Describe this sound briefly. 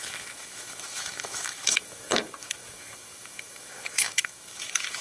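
Hobby knife scraping and trimming a small plastic model-kit part.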